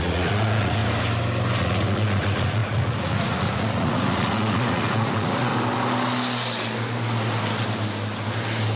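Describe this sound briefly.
Racing trucks' diesel engines running hard as they pass on a circuit, the engine note rising and falling with throttle and gear changes.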